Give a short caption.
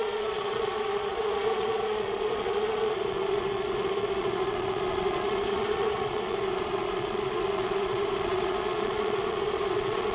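Brushless motors and propellers of a small carbon hexacopter whining in flight, the pitch rising and falling with throttle changes.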